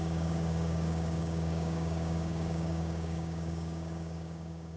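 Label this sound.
airplane engine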